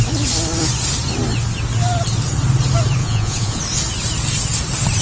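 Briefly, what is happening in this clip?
Puppies whimpering.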